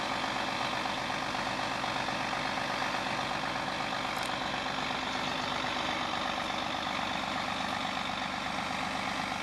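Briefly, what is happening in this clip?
Cat 349E excavator's C13 inline-six diesel engine running steadily.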